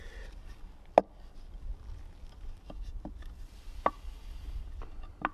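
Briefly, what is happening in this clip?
Hatchet chopping and splitting small pieces of wood on a log: about ten sharp wooden knocks at irregular intervals, with softer rustling between blows.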